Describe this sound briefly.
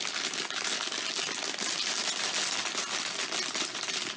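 Clear plastic packaging crinkling and rustling as hands work open a pack of diamond-painting gem bags.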